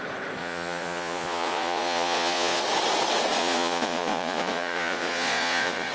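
DB Class 103 electric locomotive and its Intercity coaches passing close by: the rolling noise of wheels on rail swells from about a second in, is loudest in the middle, and cuts off suddenly at the end.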